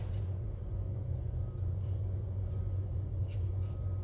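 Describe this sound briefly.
Kitchen knife cutting the peel off a grapefruit: irregular crisp clicks and scrapes of the blade through the rind, over a steady low hum.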